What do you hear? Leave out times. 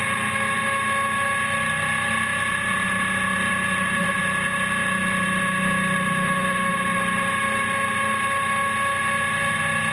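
Honda NC700X parallel-twin motorcycle engine running steadily at road speed, mixed with wind and road noise, as heard from a camera mounted on the bike.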